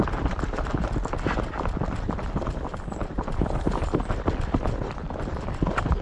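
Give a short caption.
Hooves of a paso horse beating rapidly and evenly on asphalt in its paso gait, over a steady low rumble.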